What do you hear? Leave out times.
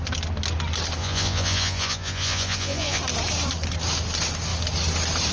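Thin plastic bags and food wrappers crinkling and rustling as they are handled, a rapid irregular crackle over a steady low hum.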